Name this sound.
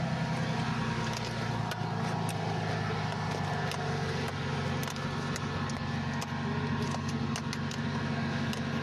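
vehicle engine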